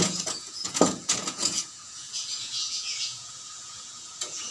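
Metal spoons clinking and rattling in a plastic cutlery rack as one is pulled out, a run of sharp clinks over the first two seconds, then only a faint hiss.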